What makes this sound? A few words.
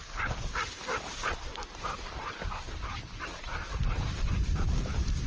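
dog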